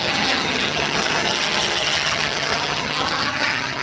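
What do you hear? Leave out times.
Vintage piston-engine propeller warplanes making low passes, among them a twin-engine P-38 Lightning, their engines droning continuously.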